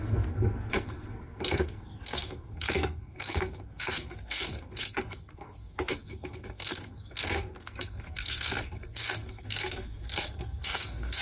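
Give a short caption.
Socket ratchet clicking in quick runs while undoing the front bolt on the engine's crankcase halves.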